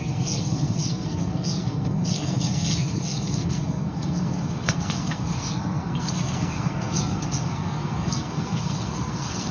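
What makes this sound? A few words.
bird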